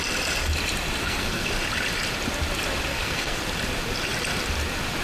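Water sounds of an inflatable kayak being paddled on a river: soft paddle splashes and flowing water, with a few brief low thumps.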